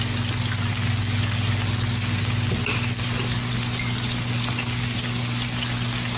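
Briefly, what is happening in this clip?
Meat and king mushrooms sizzling on the plate of an electric raclette grill: a faint, steady crackle with a low hum underneath.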